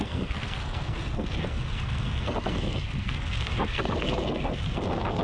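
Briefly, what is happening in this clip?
Wind buffeting the microphone during a fast mountain bike descent, a heavy steady rumble with scattered knocks and rattles from the bike.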